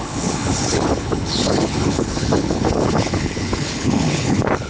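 Double-stack intermodal train's container well cars rolling past: a steady rumble of wheels on rail with irregular clanks and rattles from the cars.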